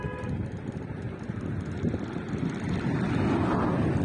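Wind rushing over the microphone of a camera on a moving bicycle, with tyre noise from a brick-paved road, swelling louder about three and a half seconds in.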